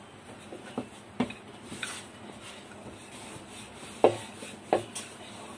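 Rolling pin rolling dough out thin on a board: a soft rubbing with a few short knocks of the pin on the board, the loudest two about three and a half and four and a half seconds in.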